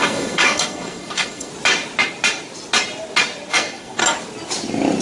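Two flat metal spatula blades striking and scraping a large flat griddle as offal is chopped for kata-kat: sharp clanging strikes, a quick flurry at first, then about two a second, easing off near the end. This clatter of blades on the griddle is the sound the dish is named after.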